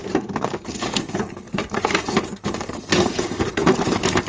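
Raw sweet potato sticks tossed by hand in a clear cake container: a dense, irregular run of small clicks, knocks and rustles as the seasoned sticks tumble against each other and the container walls.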